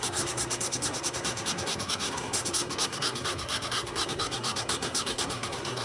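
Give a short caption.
Felt-tip marker scratching faintly on paper in quick, repeated back-and-forth colouring strokes.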